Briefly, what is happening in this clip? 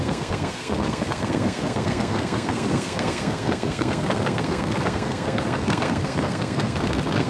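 Wind buffeting the microphone held out of a moving passenger train's open window, over the steady running noise of the coach on the track.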